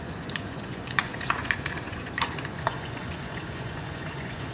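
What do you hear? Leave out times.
Raw potato fries deep-frying in hot oil in a saucepan.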